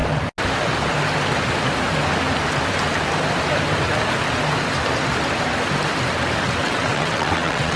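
Floodwater from a broken 16-inch water main rushing along a street and spilling over a curb, a steady rush of water.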